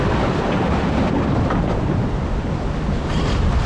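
Wind buffeting the microphone over small waves washing against the rocks of a granite jetty, a steady rushing noise.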